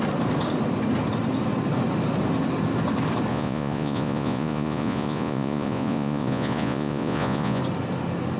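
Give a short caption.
Coach running through town streets, heard from inside the cabin.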